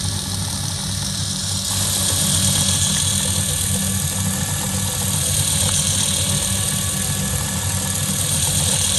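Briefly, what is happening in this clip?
LEGO Technic oscillating fan running: its small electric motor and gear train whir steadily.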